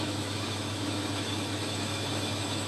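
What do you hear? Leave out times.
Boxford lathe motor spinning up and running at low speed while a parting-off tool cuts into the turning workpiece, a steady low hum under a thin high-pitched squeal from the cut.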